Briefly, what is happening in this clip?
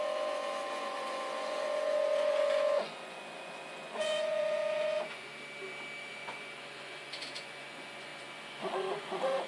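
Delta 3D printer's stepper motors whining in steady tones as the carriages move.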